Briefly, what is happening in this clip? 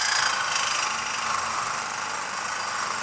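Reciprocating saw (Sawzall) cutting through the steel tubes of a Harley-Davidson Sportster frame, a loud, steady buzz of the blade in the metal.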